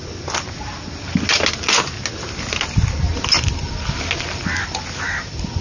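Footsteps crunching on dry leaves and twigs, a handful of sharp crackles and snaps, the loudest about one and a half seconds in.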